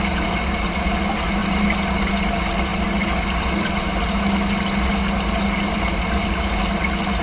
nearby Milloja
Fresh ground water enters the oil shale mine and becomes polluted. Every year 25000m3 gets pumped out here, flowing into Milloja sediment lake nearby. Recorded with contact microphones from a pipe sticking out of the ground under the actual water pipes.